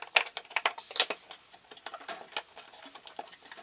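Small clicks and light rattles of hands working wires loose from a metal electrical junction box, quickest over the first second or so, then a few scattered ticks.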